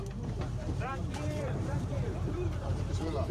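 Several people's voices shouting and calling out over one another in an agitated crowd, over a steady low rumble.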